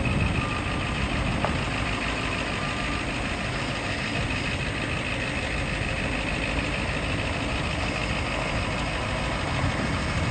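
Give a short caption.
1993 Ford F-350 crew cab service truck driving slowly, its engine running steadily.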